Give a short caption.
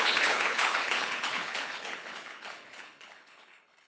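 Small audience applauding.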